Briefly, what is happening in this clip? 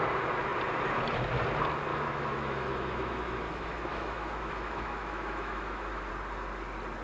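In-cabin sound of a VW Golf V GTI's turbocharged four-cylinder running at low revs.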